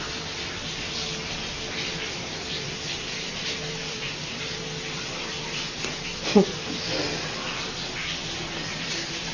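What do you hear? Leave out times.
A steady rushing hiss runs throughout, with soft rustling and handling of cloth as costume dresses are sorted and hand-sewn.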